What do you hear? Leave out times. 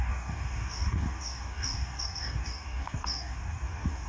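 Small bird chirping outdoors: a run of short, high chirps.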